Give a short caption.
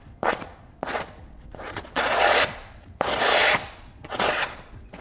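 Shun Premier nakiri knife slicing through a sheet of paper, stroke after stroke. The cuts are rasping and hissing, some long and drawn, some quick and short.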